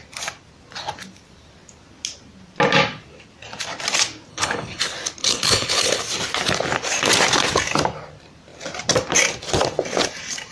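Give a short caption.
Hands unpacking a cardboard product box: cardboard flaps scraping and a plastic bag crinkling in irregular bursts.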